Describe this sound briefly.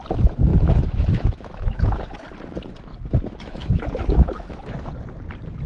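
Kayak paddle blades dipping and splashing in lake water, with irregular splashes and knocks, over wind rumbling on the microphone.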